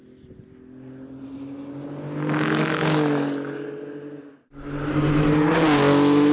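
Porsche 911 GT2 RS's 3.8-litre twin-turbo flat-six at speed. The car passes by, its engine note swelling to a peak about three seconds in and then fading. After a sudden cut about halfway, the engine is heard loud and steady under power, its pitch stepping down once near the end at a gear change.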